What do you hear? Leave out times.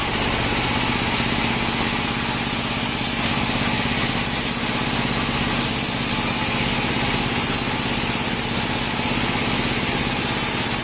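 Band sawmill running steadily with a constant machine hum, its blade sawing Merkus pine logs into boards.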